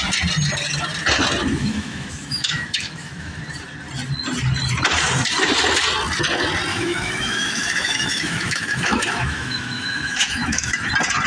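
Automated side-loader garbage truck at work: the engine and hydraulics run while the lift arm raises a wheeled trash cart and tips it over the hopper, with metallic clanks and squeals from the arm. About five and a half seconds in, a loud rush comes as the cart is dumped.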